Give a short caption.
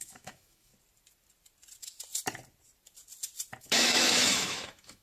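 A knife cuts through an onion and the pieces drop into a plastic chopper bowl with a few light knocks.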